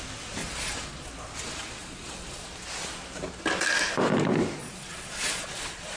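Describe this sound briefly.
Scattered clicks and knocks of hard plastic car-mirror parts and hand tools being handled and set down on a plastic tool-cart tray, with a few louder clatters of parts being moved.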